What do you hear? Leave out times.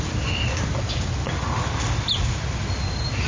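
A few faint, short high peeps from young chickens over a steady low background rumble.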